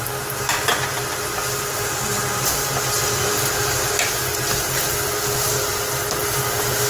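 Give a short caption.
Diced onion and garlic sizzling in hot oil in a nonstick frying pan, over a steady hum.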